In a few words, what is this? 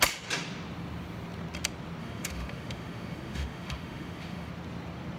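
air rifle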